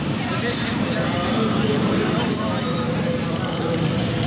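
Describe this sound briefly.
Busy street traffic and crowd: vehicle and motorcycle noise under a steady chatter of many voices.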